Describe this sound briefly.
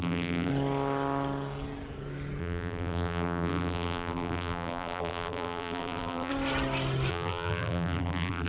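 Propeller and piston engine of an MXS-RH aerobatic monoplane running hard through aerobatic manoeuvres. Its steady drone slides lower and back higher several times as the aircraft pitches and turns.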